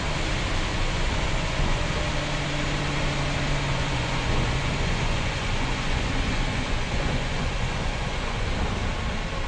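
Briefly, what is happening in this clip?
Cummins L10 diesel engine of a Leyland Tiger bus pulling along the road, heard from inside the cab with steady road noise.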